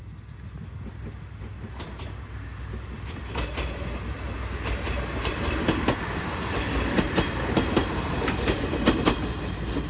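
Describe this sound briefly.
Passenger train passing close by.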